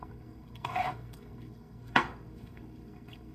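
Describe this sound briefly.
A stirring utensil knocking and scraping against a frying pan as meat, carrots and potatoes are mixed.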